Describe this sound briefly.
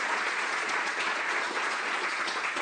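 Audience applauding.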